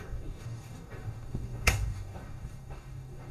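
Plastic pattern rulers clicking and tapping on the cutting table as they are moved and set down, with one sharp click about one and a half seconds in.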